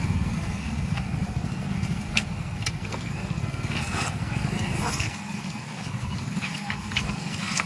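Motorcycle engines running at idle, a low rumble that drops off about five seconds in, with scattered clicks and knocks from the rocks.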